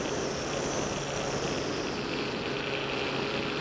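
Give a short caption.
Electric motor and propeller of a Bixler-style foam RC plane in flight, heard through its onboard camera's microphone: a steady motor drone and a high whine over rushing wind.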